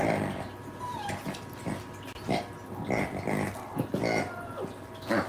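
A pig-shaped dog toy oinking as a Scottish Terrier puppy bites it: about seven short grunts spread over several seconds, with a brief falling squeak or two between them.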